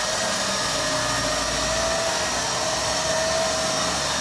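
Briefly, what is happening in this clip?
Quadcopter drone with a ring-shaped propeller-guard hull in flight, its four propellers giving a steady buzzing whine that wavers slightly in pitch as it hovers and manoeuvres.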